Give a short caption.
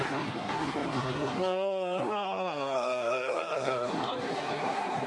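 Riders on a spinning roller coaster yelling and shrieking.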